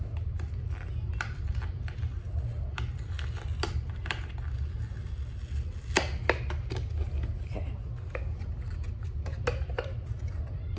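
Candle packaging being opened and a ceramic candle jar handled: scattered light clicks and knocks, with two sharper knocks about six seconds in.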